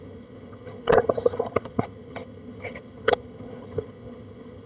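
Trading cards being handled and shuffled in the hands: a sharp click about a second in, then a scatter of light ticks and slides of card stock, with another click a little past three seconds.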